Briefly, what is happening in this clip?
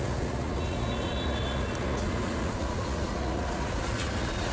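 Diesel engine of a rail shunting car running steadily as it slowly moves an EF65 electric locomotive.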